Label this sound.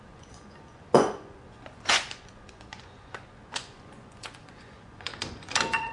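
cordless drill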